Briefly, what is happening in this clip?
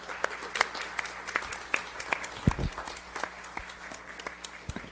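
Audience applauding.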